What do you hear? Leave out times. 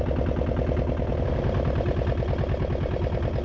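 Small boat's engine running with a fast, even pulse as the boat moves off to a new spot.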